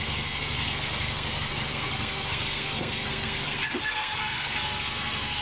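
Engine-driven band sawmill running with a steady low throb and an even hiss of the blade sawing through a Bayur log. Two faint knocks come about two and a half and three and a half seconds in.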